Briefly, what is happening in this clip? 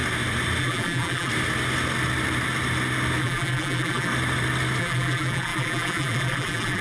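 Ski-Doo snowmobile engine running steadily at an even cruising speed, heard from on board the moving sled.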